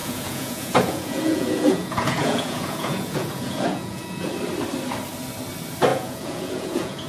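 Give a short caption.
Sink hairline polishing machine running on metal sinks: a steady motor hum and a hiss of the polishing heads on the metal, broken by frequent sharp metallic knocks and clanks.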